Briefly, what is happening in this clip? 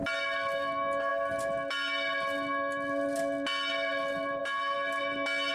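Swinging bronze church bells ringing, heard close up in the belfry.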